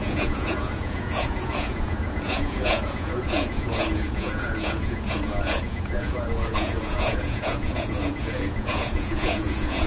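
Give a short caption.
Pencil scratching across paper in many quick, short strokes as lines of hair are sketched in.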